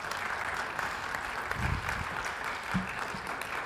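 Congregation applauding: a steady patter of many hands clapping, with a couple of low thuds about two and three seconds in.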